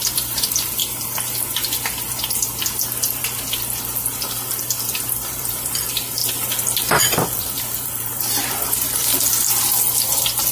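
Vegetable slices and green chillies deep-frying in hot oil in a wok: a steady sizzle with many small crackles and pops. One louder clack about six and a half seconds in.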